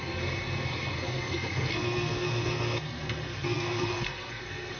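KitchenAid tilt-head stand mixer running at high speed, beating crushed Oreo cookies and cream cheese into a dough. It makes a steady motor hum, with a few light ticks in the middle.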